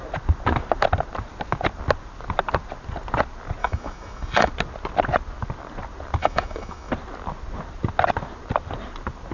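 Pony hooves at a walk on a rooty dirt forest trail: irregular footfalls and knocks. One sharp, loud knock comes about four seconds in.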